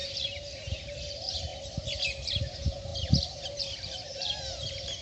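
Small birds chirping and twittering rapidly over a steady hum, with a few soft low thumps.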